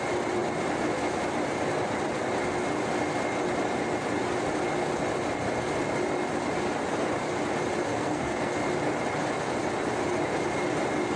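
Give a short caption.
Large GE/Fitchburg horizontal spline and pinion hobber running under power: a loud, steady mechanical rumble and clatter with a steady high whine and a lower hum.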